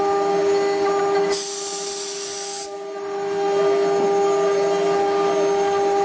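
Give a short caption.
CNC router spindle running at a steady high whine while its cutter mills a carving, with a wavering cutting tone that rises and falls as the tool moves.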